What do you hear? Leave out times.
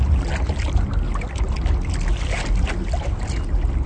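Small waves lapping and splashing irregularly against a kayak's hull, over a steady rumble of wind on the microphone.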